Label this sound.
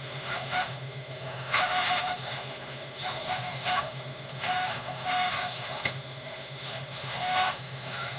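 wood lathe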